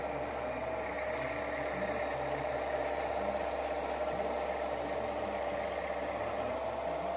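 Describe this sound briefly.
Radio-controlled model truck running, a steady motor whine whose pitch wavers slowly up and down as it drives.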